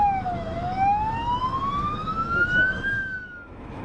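Ambulance siren wailing over road noise: one slow sweep down in pitch, then back up. It cuts off a little past three seconds in, leaving quieter traffic noise.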